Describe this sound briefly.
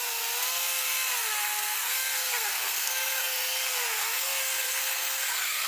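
Stihl two-stroke chainsaw carving cypress wood, the engine pitch rising and falling as it works through the cuts.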